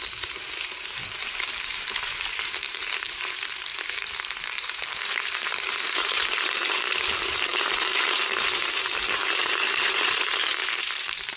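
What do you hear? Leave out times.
Chopped carrots, potatoes and onions sizzling in hot oil in a cast-iron cauldron, starting the moment they drop into the pot.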